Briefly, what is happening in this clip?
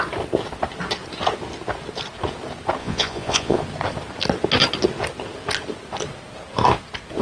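Close-miked eating: chewing mouthfuls of noodles, with crunchy bites into a raw green chilli and many short sharp mouth clicks and smacks.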